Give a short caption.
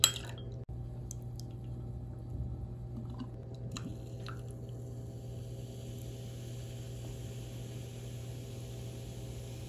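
Drinks being poured over ice spheres in crystal tumblers.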